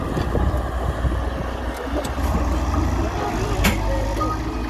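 Diesel engine of a Hyundai Robex 1300W wheeled excavator running steadily while it loads earth, with one sharp knock just before four seconds in.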